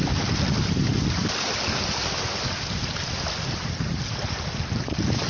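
Strong wind buffeting the microphone, with small choppy waves lapping on a gravel shore. The low wind rumble is heaviest in the first second and a half, then settles to a steadier rush.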